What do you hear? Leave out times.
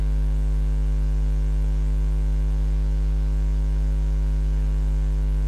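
Steady electrical mains hum with a stack of even overtones, a low buzz carried on the recording.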